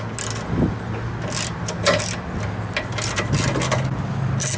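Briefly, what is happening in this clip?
Hand ratchet clicking in short irregular runs as bolts on a truck's hood latch assembly are loosened, with light metal clinks of the latch parts, over a steady low hum.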